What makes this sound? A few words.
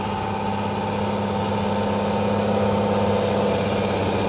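truck engine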